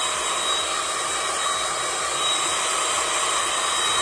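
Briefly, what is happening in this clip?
Hot-air heat gun running steadily with a high whine while it shrinks the covering onto a homemade 12 V lithium-ion battery pack.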